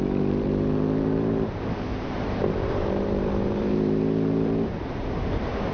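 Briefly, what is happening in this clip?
Big-bore KTM 690 single-cylinder engine under way, pulling hard.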